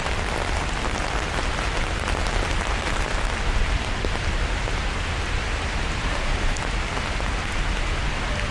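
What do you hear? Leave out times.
Steady rain pattering on hard surfaces, a dense hiss of many small drop ticks over a low rumble.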